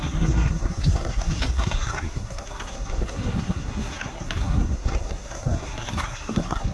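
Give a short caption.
Wind gusting on the microphone aboard a fiberglass fishing boat.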